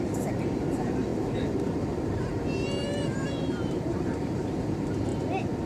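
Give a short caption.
Steady cabin noise of a jet airliner in flight, heard beside the wing-mounted engine: a constant rush of engine and airflow with a faint steady hum. Low murmur of passengers' voices underneath, and a few short high-pitched squeaks.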